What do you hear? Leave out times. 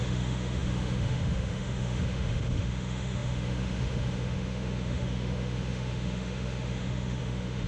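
John Deere tractor's diesel engine running steadily under load while pulling a plough, slowly fading as the tractor moves away, with brief low rumbles now and then.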